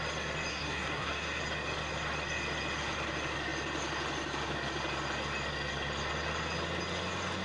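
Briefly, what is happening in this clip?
Truck-mounted borewell drilling rig running under load, its engine a loud steady hum beneath dense mechanical noise.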